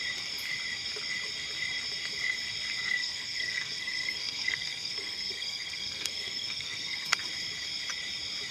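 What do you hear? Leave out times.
Night insects calling steadily in a chorus of several high trills at different pitches. The lowest call pulses in an even rhythm throughout, and a few faint clicks are scattered through it.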